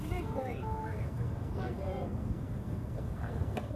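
Wind buffeting the microphone with a steady low rumble, under distant voices of players and spectators calling out. A single sharp knock near the end.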